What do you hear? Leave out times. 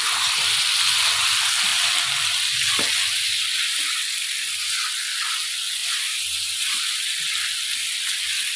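Potatoes and freshly added eggplant wedges sizzling steadily in hot oil in a kadhai. A spatula stirs them, with a few soft scrapes and knocks against the pan.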